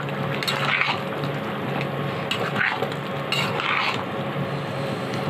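A flat metal spatula stirring chunks of vegetables through a thick curry in a frying pan, scraping against the pan in several separate strokes. Under the strokes runs a steady simmering hiss from the pan.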